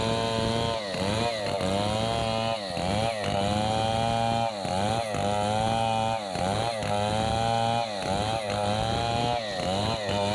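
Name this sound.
chainsaw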